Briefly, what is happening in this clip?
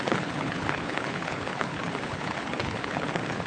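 Steady rain falling: a continuous hiss full of small ticks of drops.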